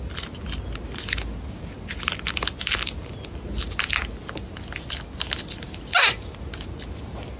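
Plastic piping bag crinkling as hands squeeze and wring slime out of it, in a string of irregular short crackles, with one louder crackle about two-thirds of the way through.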